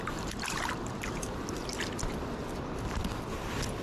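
Water trickling and dripping as a landed trout is lifted out of a landing net in a kayak, with a few sharp clicks and knocks of handling, several about half a second in and the loudest about three seconds in, over a steady background hiss.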